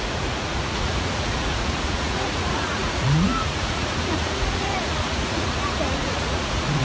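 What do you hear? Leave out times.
Shiraito Falls, a wide curtain of many thin waterfalls over a cliff into a pool, giving a steady rushing hiss of falling water.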